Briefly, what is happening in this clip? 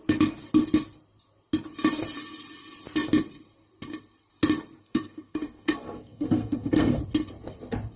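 Popcorn kernels popping in a pan under a glass lid.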